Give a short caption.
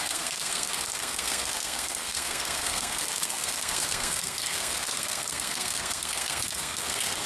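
Heavy rain falling outdoors close to falling water: a steady, dense patter of countless drops with a low rumble underneath. Recorded in mono on a handheld recorder's built-in mic with no low-cut filter.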